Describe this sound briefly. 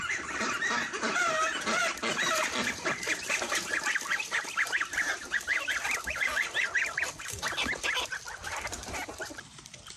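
A flock of domestic ducks quacking loudly.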